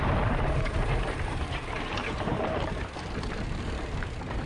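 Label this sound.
wind noise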